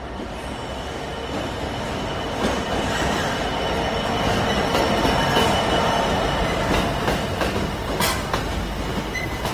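EWS diesel freight locomotive passing close by with its engine running, loudest about halfway through, followed by a rake of box wagons rolling past with sharp wheel clicks over the rail joints in the second half.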